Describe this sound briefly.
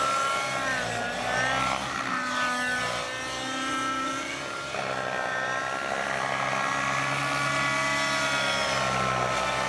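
Raptor 90 RC helicopter's nitro two-stroke engine and rotor blades in 3D flight, the note rising and falling with each manoeuvre.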